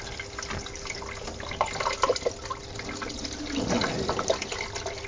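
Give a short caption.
Water trickling and dripping down through a 3D-printed hydroponic strawberry tower, with a faint steady hum underneath from the circulation pump that has just been switched on.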